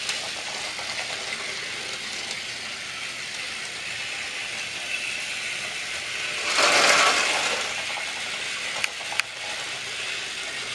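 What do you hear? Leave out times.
Battery-powered Trackmaster toy train engines running on plastic track, a steady whir and rattle of small motors and gears.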